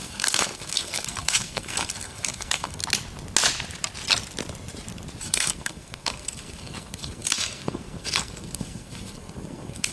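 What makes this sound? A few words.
campfire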